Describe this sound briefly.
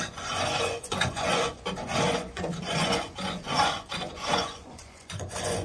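Repeated scraping strokes inside a wood- and coal-fired central-heating boiler, as tar and soot deposits are scraped off its heat-exchanger passages. The tar builds up when the boiler is run at low temperature, below about 45 degrees.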